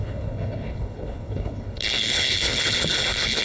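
A fishing reel being cranked fast, winding in line: a steady high-pitched whir that starts about halfway through and stops abruptly. The angler is reeling in to check a suspected bite.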